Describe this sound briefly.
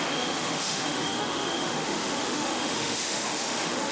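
Steady industrial noise of a rebar hot-rolling line, with its rolling-mill stands and induction billet heater running, and a few faint steady tones over an even din.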